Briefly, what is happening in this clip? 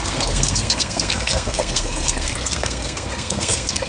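Water pouring and trickling steadily into a fish hatchery tank.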